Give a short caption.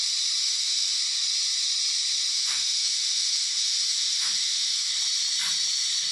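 Simulated steam sounds from the sound decoder of a Hornby OO-gauge GWR 28xx 2-8-0 model locomotive, played through a small speaker in its tender.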